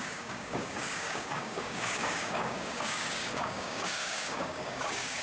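Ex-Great Central Class 8K (LNER O4) 2-8-0 steam locomotive 63601 passing close by at low speed. Its exhaust and open cylinder drain cocks give a rhythm of loud hissing chuffs, about two a second, with sharp clicks from the wheels on the rails.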